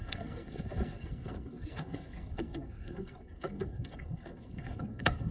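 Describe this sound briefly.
Boat trolling on open lake water: a steady low rumble of water and wind against the hull. A few sharp clicks sound over it.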